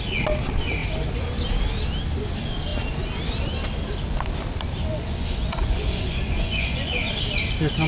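Steady high-pitched insect trilling with short bird chirps repeating over it, broken by a few sharp clicks.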